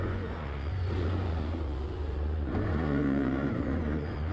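Can-Am Outlander ATV engine running steadily as the quad rides along a dirt track, with a brief rise and fall in pitch about three seconds in.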